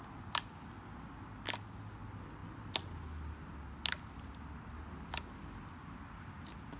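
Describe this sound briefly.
Hands pressing and poking a thick mint-green Double Mint slime.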